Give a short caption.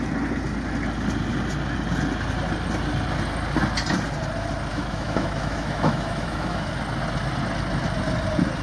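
John Deere 5210 GearPro tractor's diesel engine running under load as it pushes soil with a front dozer blade, with a few short knocks spread through.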